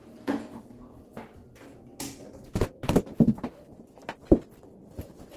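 A run of irregular clicks and knocks, several close together in the middle, the loudest a sharp knock about two-thirds of the way through.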